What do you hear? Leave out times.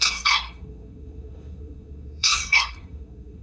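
Squeaky toy squeezed and released.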